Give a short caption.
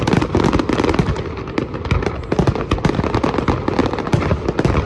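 Fireworks display: a dense, unbroken barrage of shell bursts and crackling.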